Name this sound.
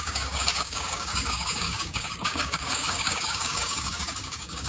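scraping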